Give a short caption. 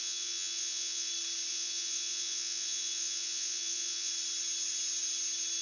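DeWalt cordless drill running wide open, spinning a chucked engine tappet that is being polished with red Scotch-Brite.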